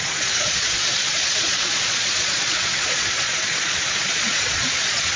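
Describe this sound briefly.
Ornamental fountain running: water jets splashing and water spilling over the edge into a cascade, a steady hiss.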